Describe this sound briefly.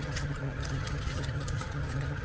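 Small plastic packet rustling and crinkling with scattered light clicks as new power transistors are handled and taken out by hand, over a steady low mains hum.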